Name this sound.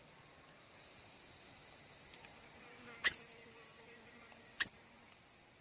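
leaf litter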